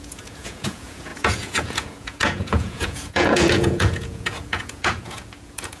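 Scattered clicks and knocks of hard plastic and a steel pair of needle-nose pliers being handled and set down on a washing machine's plastic lid, while the plastic display panel is moved about; the knocks are busiest in the middle and come again near the end.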